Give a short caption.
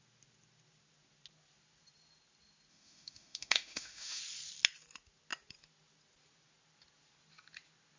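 Handling of small plastic makeup containers and lids: sharp clicks and taps scattered throughout.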